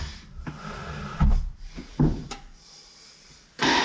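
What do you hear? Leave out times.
Handling noises at a plastic wall terminal box: a tool clicking and scraping in the terminals and cable being drawn out. There are scattered clicks and knocks.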